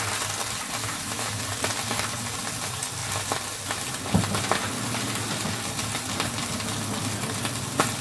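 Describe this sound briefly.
Steady sizzling hiss from a foil-wrapped tilapia grilling over a gas burner flame, with a few faint clicks and foil rustles from the foil parcel being opened with a spoon.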